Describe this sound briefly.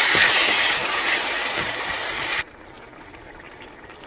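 Grated tomato sizzling in hot oil and onions in a stainless saucepan, with a wooden spoon clicking against the pot.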